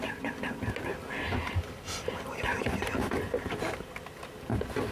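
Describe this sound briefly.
Low whispering from people, with scattered small clicks and taps.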